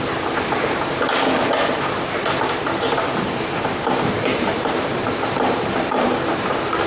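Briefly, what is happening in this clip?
Irregular plastic clicks and taps from hands working a cable and its black screw-cap cable gland into a weather station's plastic enclosure.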